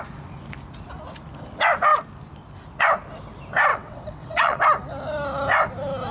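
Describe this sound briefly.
A litter of young puppies yapping in short, sharp barks at irregular intervals, about twenty in all.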